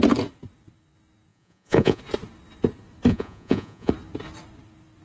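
A short scuffle of handling noise, then a run of about eight sharp clicks and knocks that fade over some three seconds: a screwdriver and hands working at the plastic inside-handle trim of a Chevrolet Tahoe door panel.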